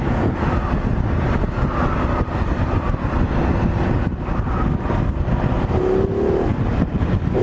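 Ducati Multistrada 950's L-twin engine running steadily at road speed, under a steady rush of wind and road noise.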